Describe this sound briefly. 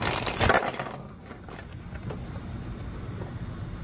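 Orange plastic Hot Wheels track pieces and their packaging being handled.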